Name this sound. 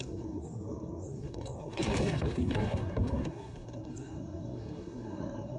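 boat knocking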